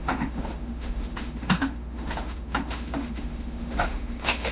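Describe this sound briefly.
Scattered sharp clicks, taps and light crinkling from trading cards and their packaging being handled, over a steady low hum.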